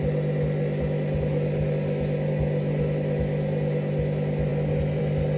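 Candy front-loading washing machine running on its bleaching cycle: a steady low hum from the machine, with water splashing into the foamy drum.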